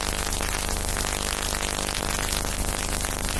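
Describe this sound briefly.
Steady hiss and low mains hum, with constant faint crackle: the background noise of an old film soundtrack, with no other sound clearly standing out.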